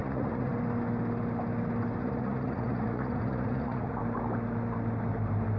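Steady low mechanical hum from machinery running, with a faint crackle and scattered small ticks over it.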